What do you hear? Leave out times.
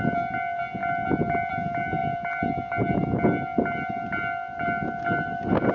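Japanese level-crossing warning bell ringing without a break, a fast pulsing clang held on one steady pitch, over irregular low knocks and rumble.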